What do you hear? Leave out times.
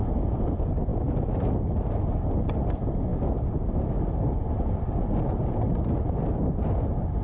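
Heavy wind buffeting the microphone: a loud, steady low rumble with no engine tone in it, and a few faint ticks.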